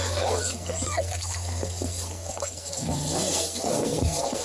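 Six-week-old beagle puppies moving about on dirt and dry leaves: faint scattered rustles, clicks and small squeaks, over a faint steady low hum.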